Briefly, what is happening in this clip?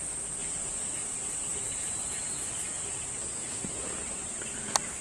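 A steady, high-pitched chorus of insects.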